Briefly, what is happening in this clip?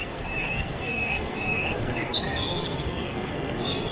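Birds calling around a lake, with several quick runs of short repeated chirps, over a steady high-pitched insect drone and a low background hiss of open air.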